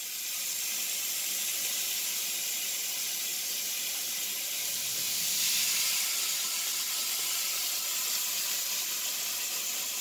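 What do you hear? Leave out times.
Marinated steak sizzling steadily on the hot ridged plate of an electric contact grill.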